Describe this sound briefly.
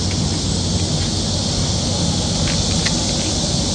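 Steady outdoor background in a park: a constant high-pitched hiss over a low hum.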